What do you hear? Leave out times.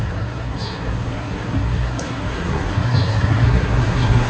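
A steady low rumble of background noise that swells and fades, with a few faint short high chirps over it.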